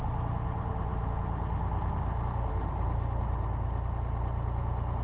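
Semi truck's diesel engine running steadily as the truck rolls slowly along.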